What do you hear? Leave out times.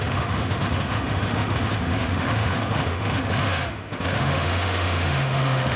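Full-bodied drag-racing car's engine running loud and rough at the starting line. After a brief drop it holds a steady low tone.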